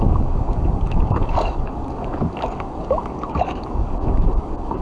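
Wind buffeting the microphone while small waves lap and slosh against a kayak's hull, louder in the first couple of seconds and then easing, with a few faint small clicks.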